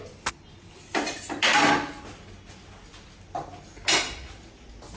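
Household handling noises: a sharp click about half a second in, then several short scuffing knocks, of the kind a door or drawer being worked makes.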